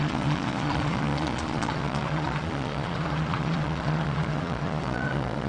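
Fire engine's diesel engine idling: a steady low hum with a light clatter and a few scattered clicks.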